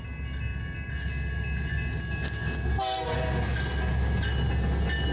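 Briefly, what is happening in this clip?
BNSF diesel freight locomotives passing close by with a heavy low engine rumble.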